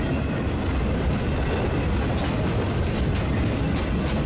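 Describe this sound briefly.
Freight cars of a passing freight train rolling steadily by: steel wheels on rail give a loud, even rumble with a running clickety-clack.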